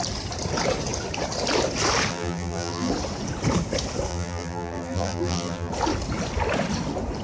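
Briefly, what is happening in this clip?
Fast-flowing floodwater of the Yamuna river rushing and splashing against a concrete embankment, a steady rush with irregular short splashes. Wind rumbles on the microphone.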